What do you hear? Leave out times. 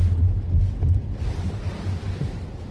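Cabin noise of a car driving through a tropical storm: a steady low rumble of tyres on the wet road and wind.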